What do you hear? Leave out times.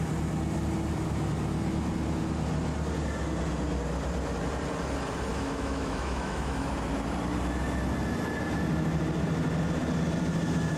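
Great Western Railway Class 166 Turbo diesel multiple unit's underfloor diesel engines running steadily at the platform.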